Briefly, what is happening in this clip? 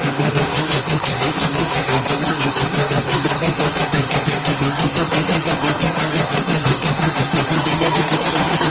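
CNY E960 computerised embroidery machine stitching a design, its needle bar running a rapid, even rhythm of strokes over the steady hum of its motor and hoop drive.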